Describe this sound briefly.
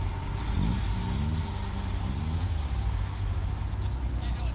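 Sports car engines idling and revved in repeated short blips, the pitch climbing and falling back each time.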